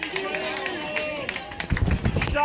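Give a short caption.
Club audience cheering and shouting, several voices at once, with scattered clapping.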